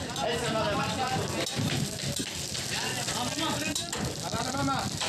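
Parathas frying in oil on a large flat griddle: a steady sizzle, with a few sharp clicks of metal tongs against the griddle as they are turned.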